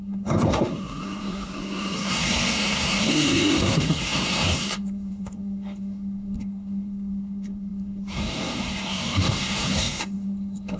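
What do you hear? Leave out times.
Cordless drill boring holes through PVC pipe in short runs: one brief burst.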